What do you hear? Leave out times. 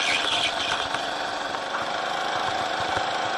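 Rental go-kart's petrol engine heard from the driver's seat, running through a lap, its pitch rising and falling as the kart speeds up and slows.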